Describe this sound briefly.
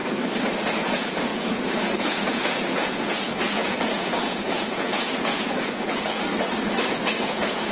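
Train running along the track, heard from on board: a steady, loud rush of wheels on rail with some clickety-clack.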